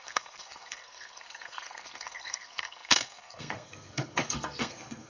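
Handling noise from hands working motor wires and small parts: scattered light clicks and rustling, with one sharp knock about two and a half seconds in.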